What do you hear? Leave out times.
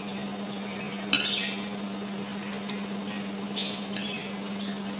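A metal spoon and fork clink and scrape against a ceramic dinner plate while someone eats. The sharp clinks come scattered.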